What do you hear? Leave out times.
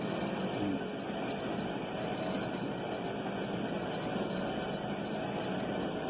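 Homemade motorised kite-line winder running steadily: a small electric motor drives the can spool through a belt, winding kite line onto the can with an even, unbroken mechanical noise.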